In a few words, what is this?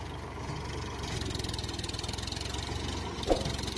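engine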